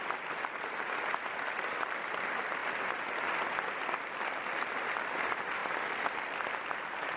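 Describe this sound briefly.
A large audience clapping steadily in a standing ovation, a dense, even mass of hand claps.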